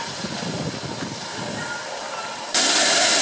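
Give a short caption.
Steam hissing from standing steam locomotives.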